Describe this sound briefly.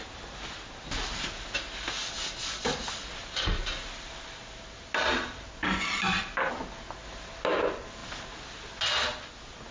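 Kitchen items being picked up and set down on a stone countertop: about a dozen separate knocks and clatters of wood and dishware.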